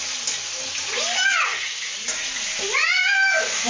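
A cat meowing twice, each meow drawn out and rising then falling in pitch, the second longer and louder, over a steady hiss of food frying in a wok.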